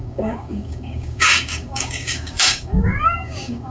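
Ring-pull lid of a Spam can being pulled open: a rasping, tearing burst about one and a half seconds in, then a sharp metallic snap, the loudest sound, as the lid comes free. A short rising squeak follows just after.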